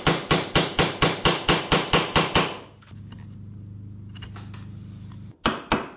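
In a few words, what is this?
chisel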